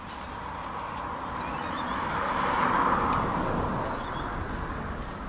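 A passing vehicle's road noise swells to a peak about halfway through and then fades away. There are faint bird chirps partway through.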